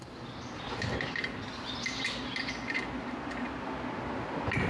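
A screwdriver prying a piston out of a four-piston brake caliper: small metallic clicks and scrapes, then one louder knock near the end.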